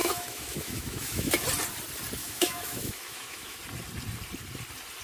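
Onions, tomatoes and green chillies frying in oil in a large aluminium pot, stirred with a metal slotted ladle that scrapes through the mixture and knocks against the pot about four times.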